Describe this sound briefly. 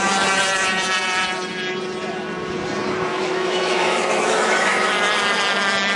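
Racing powerboats' 350cc two-stroke outboard engines running flat out: a steady high-pitched whine from several boats at once, the engine notes shifting slightly as they pass.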